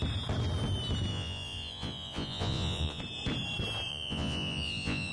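Fireworks: several long whistles sliding slowly down in pitch over a run of loud bangs and crackles.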